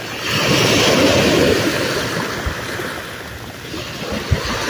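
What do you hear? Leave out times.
Surf breaking and washing up the beach.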